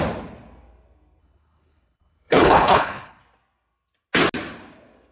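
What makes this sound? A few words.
handgun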